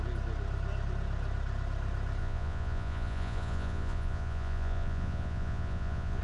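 Truck's diesel engine idling steadily: a deep, even rumble with no change in speed.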